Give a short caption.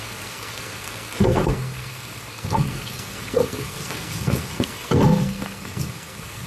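Raw lamb cubes sizzling in hot oil in a pot, a steady frying hiss.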